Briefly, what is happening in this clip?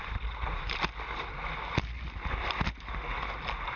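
Water rushing along the hull of an A Class catamaran sailing upwind in about 15 knots, heard from a camera mounted low on the hull, with frequent sharp slaps of waves against the hull.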